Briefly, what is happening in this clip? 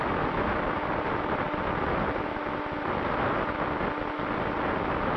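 Electric motor and propeller of an RC SuperCub plane (Turnigy 3536 1000 kV brushless motor) running steadily under heavy wind rush, heard from its onboard camera, with a faint steady whine in the noise.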